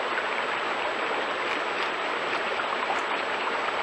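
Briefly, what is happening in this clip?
Shallow stream running over rocks, a steady rush of water picked up by a trail camera's microphone.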